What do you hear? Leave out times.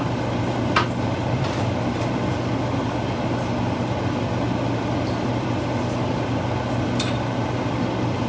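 Steady hum and fan hiss of the electric cooker under the pot, with a few faint clicks and clinks scattered through.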